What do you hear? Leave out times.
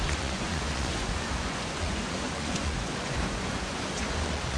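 Sea waves washing against a rocky shore, with steady wind rumbling on the microphone.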